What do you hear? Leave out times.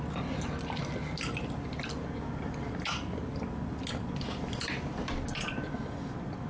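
Close-up chewing of chocolate cake with a hard white icing shell, with irregular sharp clicks and crackles from the mouth as it is eaten.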